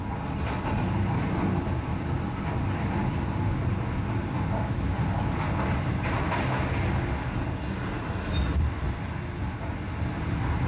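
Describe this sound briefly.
Green Line Express passenger train running, a loud steady rumble of wheels on the track.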